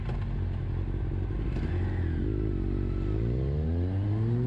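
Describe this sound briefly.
600 cc inline-four sportbike engine heard from the saddle: short throttle blips at low speed.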